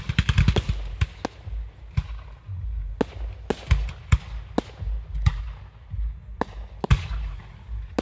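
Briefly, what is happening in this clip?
Fireworks display: aerial shells and rising comets bursting in a fast, irregular series of bangs over a low rumble.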